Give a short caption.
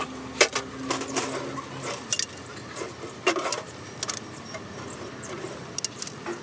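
Steel hand tools clinking against the truck differential's pinion carrier and its bolts as a socket and steel bar are worked on them. A scatter of sharp metallic clinks.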